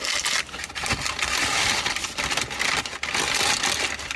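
Small paper food bag crinkling and rustling as it is handled and folded, a rapid, continuous run of crackles.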